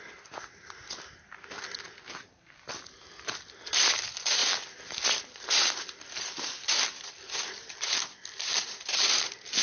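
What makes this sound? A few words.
footsteps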